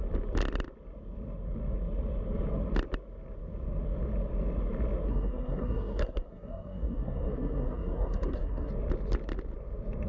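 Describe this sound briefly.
Wind buffeting the mic of a handlebar-mounted camera on a moving road bike: a steady low rumble, with a few sharp knocks and rattles as the bike rolls over bumps and cracks in the road.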